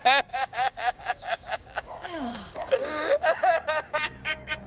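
A man sobbing in quick, rhythmic gasping cries, about five a second, each falling in pitch. The cries grow weaker toward the end.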